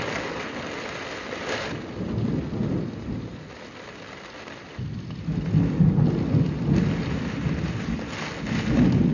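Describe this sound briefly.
Heavy rain falling steadily.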